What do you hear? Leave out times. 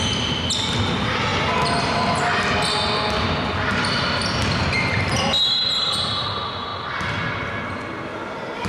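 Live basketball play in a sports hall: the ball bouncing on the court, many short high squeaks, and players' voices calling out, all echoing in the gym.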